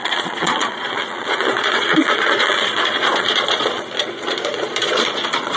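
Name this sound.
tiller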